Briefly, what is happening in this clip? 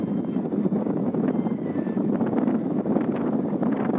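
Road and wind noise heard from inside a moving car.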